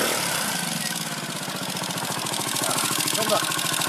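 Trials motorcycle engine idling steadily, with an even, fast firing beat.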